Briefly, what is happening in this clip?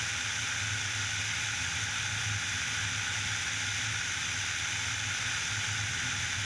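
Piper Warrior in flight: its four-cylinder Lycoming piston engine and propeller run with a steady low drone under an even rush of air noise. There are no changes in power.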